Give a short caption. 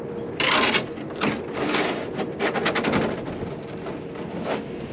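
Scraping and clattering of hands and tools working on the loader's cab roof.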